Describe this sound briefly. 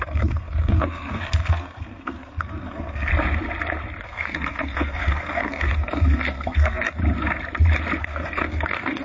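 Whitewater rushing and splashing around a surfboard as it is paddled and ridden through small breaking waves, heard through a board-mounted action camera, with a heavy low rumble of wind and water buffeting the microphone that swells and eases.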